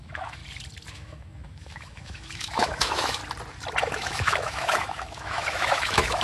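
Shallow pond water splashing and sloshing as a woven fish trap is handled and lifted in it, with water running off the trap. The splashing grows louder from about two and a half seconds in.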